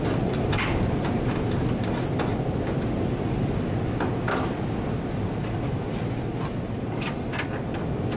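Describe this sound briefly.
A Triumph TR7 fuel tank being pushed and shuffled into place by hand: scattered short knocks, taps and rubbing sounds as it shifts against its straps and mounting, over a steady low background noise.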